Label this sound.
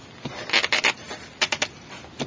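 knife cutting watermelon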